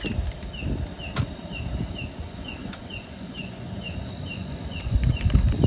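A small creature's short chirp repeating evenly about twice a second, each chirp dipping slightly in pitch. Under it are irregular low thumps and rustling, which grow louder about four and a half seconds in.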